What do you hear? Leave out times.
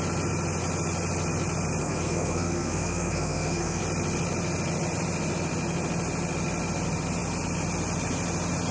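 Standing Nilgiri Mountain Railway locomotive running steadily at rest: an even low hum with a constant hiss over it.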